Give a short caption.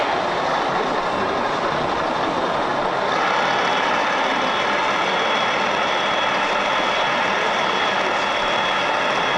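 Steady diesel-engine drone from the sound modules of RC construction models, heard over the background noise of a busy exhibition hall.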